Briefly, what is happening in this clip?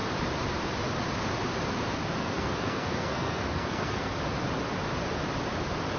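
Loud, steady rush of whitewater: river rapids pouring over rocks.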